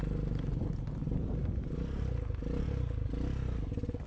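ATV (quad bike) engine running steadily under way over rough ground, with knocks and rattles from the ride; it cuts off abruptly just before the end.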